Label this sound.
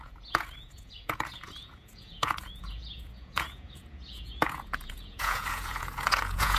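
plastic bag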